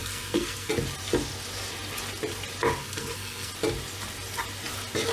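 Wooden spatula stirring onions, green chillies and mint frying in a pressure cooker pot: a steady sizzle with irregular knocks and scrapes of the spatula against the pot, the loudest a little under three seconds in.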